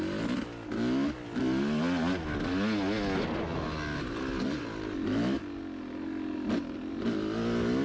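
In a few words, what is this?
dirt bike engine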